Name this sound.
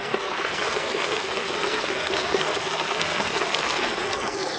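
stream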